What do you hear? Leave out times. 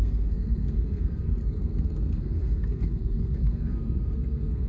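Airliner cabin noise on the runway after landing: a steady low rumble from the plane rolling along the ground, slowly getting quieter, with a few faint clicks and rattles.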